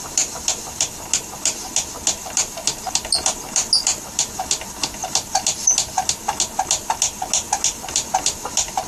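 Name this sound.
gramophone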